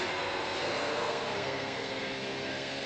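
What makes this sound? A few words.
motorcycle engine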